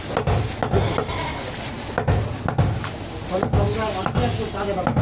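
A large butcher's knife chopping goat meat against a wooden block: about nine sharp knocks at an uneven pace, some in quick pairs.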